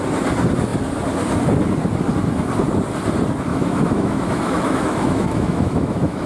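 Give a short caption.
Steady running noise of a passenger train hauled by NSWGR AD60 Garratt steam locomotive 6029 under way, heard from a carriage window: the locomotive working and the wheels on the rails, mixed with wind on the microphone.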